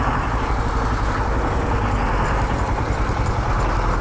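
Motorcycle engine running at low speed, a steady rumble, with a bus passing close alongside on a dirt road.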